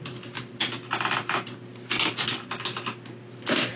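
Computer keyboard keys being typed in short irregular runs of clicks, with one louder sharp click near the end.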